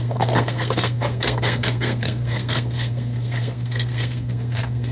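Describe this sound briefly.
Scissors cutting paper: a long, faint run of small snips and rustles of the sheet as a drawn shape is cut out.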